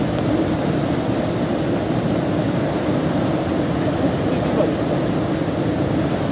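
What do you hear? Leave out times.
Flood-swollen mountain stream rushing in spate, a steady loud roar of muddy torrent water.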